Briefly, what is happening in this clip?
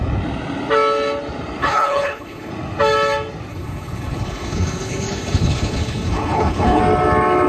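Semi trucks blasting aftermarket train horns as they pass.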